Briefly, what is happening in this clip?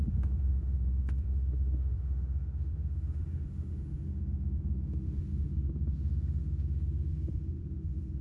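Maserati 3200 GT's 3.2-litre twin-turbo V8 idling steadily, heard from inside the cabin.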